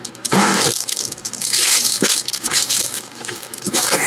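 Clear plastic packaging crinkling and crackling as a folded football jersey is handled and pulled out of its box, in a dense run of small crackles.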